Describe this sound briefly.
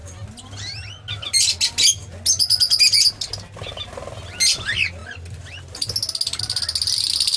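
Birds chirping in short, broken bursts.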